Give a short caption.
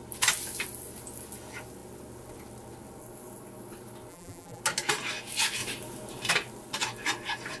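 Kitchen utensils clinking and scraping against a nonstick frying pan over the faint sizzle of a pancake cooking.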